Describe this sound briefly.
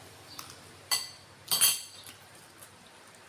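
A metal spoon clinking against a dish several times.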